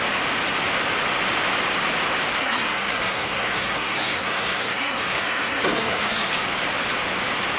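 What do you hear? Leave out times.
Steady rain on a tin roof: a dense, even patter with an occasional louder drop hit.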